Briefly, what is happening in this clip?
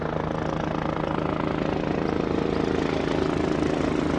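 MBB-Kawasaki BK117-A3 twin-turbine helicopter flying in and passing overhead: a steady rotor beat and turbine sound that grows steadily louder.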